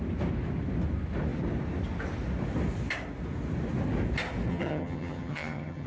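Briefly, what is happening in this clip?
Heavy machinery rumbling steadily, with scattered metallic clanks and knocks: a mobile crane working a hydraulic rotary-brush machine for cleaning gondola railcars.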